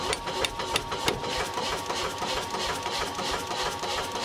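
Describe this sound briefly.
Mechanical power hammer (maglio) running and striking red-hot iron held in tongs on its anvil, a fast, steady run of repeated blows over the machine's running drive.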